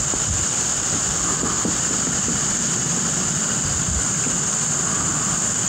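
Soft breathing of a person close to the microphone, a slow breath every few seconds, over a steady high-pitched hiss and a few faint knocks.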